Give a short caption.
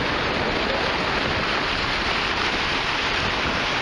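Ocean surf breaking on a beach: a steady, even rush of water noise with no distinct splashes.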